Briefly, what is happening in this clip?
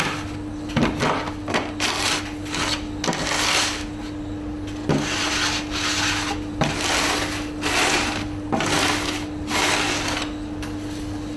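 Electric iron scraping back and forth over a chalk-pastel-covered wooden board, a run of irregular rubbing strokes over a steady low hum.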